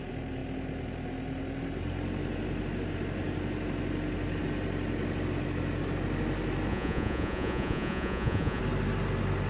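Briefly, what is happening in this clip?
Tractor diesel engine running steadily under load as it pulls a three-to-four-furrow mounted plough through grass.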